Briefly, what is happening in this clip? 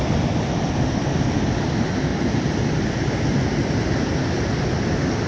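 Creek water rushing over and between boulders in small cascades, a steady rush of white water.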